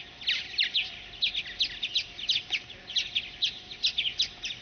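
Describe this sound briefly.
Purple martins chirping.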